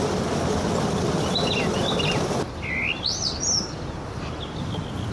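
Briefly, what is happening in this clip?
Small birds chirping now and then over quiet outdoor ambience.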